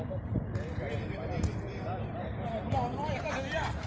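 Men's voices calling out across a football pitch during play, mixed with a few short dull knocks from the ball being kicked.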